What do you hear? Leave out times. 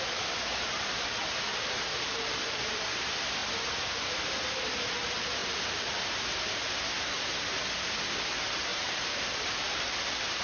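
Man-made waterfall: water cascading down a tall wall into the pool below, a steady, even rush that never changes.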